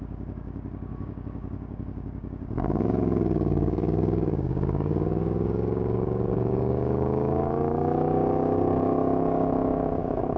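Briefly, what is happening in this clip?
Yamaha MT-10's crossplane inline-four running through a decat full exhaust system.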